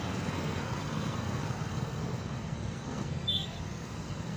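Steady roadside traffic noise, with one short high-pitched sound about three seconds in.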